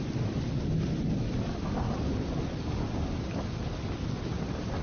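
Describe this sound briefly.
Thunderstorm: steady rain with low thunder rumbling throughout.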